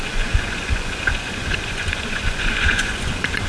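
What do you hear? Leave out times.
Mountain bike rolling over a dirt singletrack: a steady low rumble of tyres on dirt, with scattered knocks and rattles as the bike goes over bumps.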